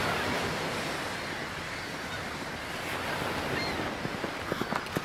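A steady rushing noise, with a few short knocks about four and a half seconds in.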